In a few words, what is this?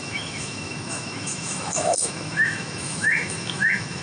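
animal call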